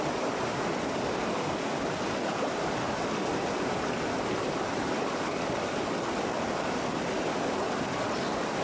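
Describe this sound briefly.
A small waterfall cascading over rocks, with its water rushing steadily and without a break.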